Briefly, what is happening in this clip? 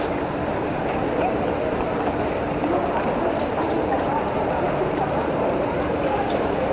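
Murmur of a large crowd massed in a street, many indistinct voices blending with no clear words.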